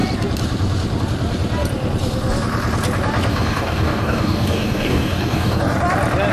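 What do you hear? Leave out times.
Construction machinery engine running steadily.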